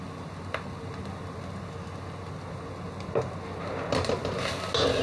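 Metal spatula scraping and clinking against a wok as the food in it is stirred. The stirring starts about three and a half seconds in, over a steady low hum.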